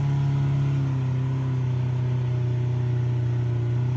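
Tour jeep's engine running at steady revs while driving, a loud, even low drone that settles slightly lower in pitch in the first couple of seconds.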